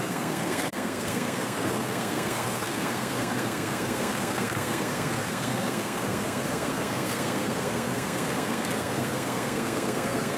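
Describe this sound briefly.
Shallow rocky stream running steadily.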